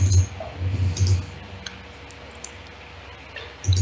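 A few light computer mouse clicks, with some soft low thumps, as chess moves are made on an online board; mostly in the first second and a half, with one more near the end.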